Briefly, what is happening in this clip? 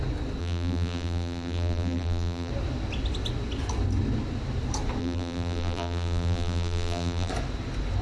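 Scattered small clicks and taps from a young European goldfinch moving about its wire cage near the offered food, with a few short, faint chirps.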